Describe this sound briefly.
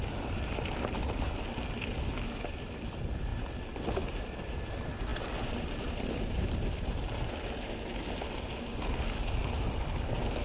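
Wind rushing and buffeting over the microphone during an off-road mountain bike ride, a steady low rumble.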